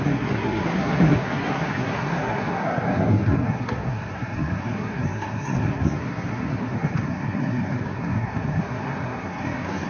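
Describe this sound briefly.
Massey Ferguson 375 tractor's four-cylinder diesel engine running steadily under load, pulling a planter through tilled soil.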